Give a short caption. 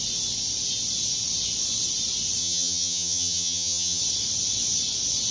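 Steady, high-pitched chorus of insects droning without a break.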